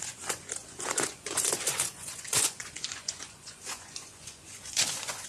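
Wooden beehive frames being moved and slid along inside the hive body: an irregular run of scrapes, clicks and crinkling, with the sharpest knock about two and a half seconds in.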